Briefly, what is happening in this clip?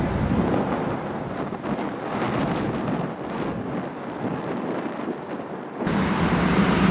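U6 metro train crossing a steel truss bridge overhead.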